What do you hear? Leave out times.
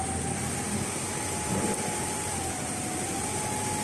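Industrial multi-head computerised embroidery machine running and stitching: a steady mechanical clatter under a high motor whine that holds its pitch and briefly dips several times as the machine's speed changes.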